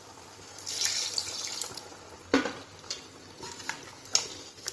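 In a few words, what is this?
ladle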